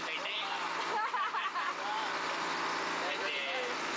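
Old, rickety passenger bus driving along a road, its engine running steadily with road and cabin noise heard from inside the bus.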